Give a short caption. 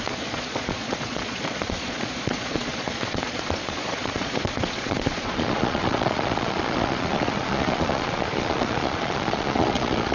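Steady rain falling on a camping tarp and tent fabric: a continuous hiss with many sharp individual drop hits. Its character changes abruptly a few times as the view moves between surfaces.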